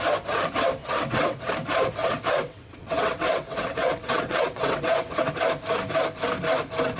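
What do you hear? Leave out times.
Homemade wooden-frame bucksaw cutting a log in quick back-and-forth strokes.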